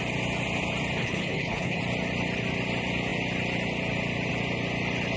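A steady engine drone with a hiss over it, unchanging in level and pitch.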